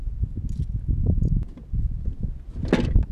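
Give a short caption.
Scattered metallic clicks, knocks and rustles as a bass is unhooked from a crankbait with metal pliers and handled on a plastic kayak, over a steady low rumble.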